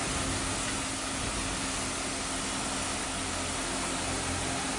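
Mushrooms sautéing in a skillet on an induction hob, a steady, even sizzle, under a faint low hum.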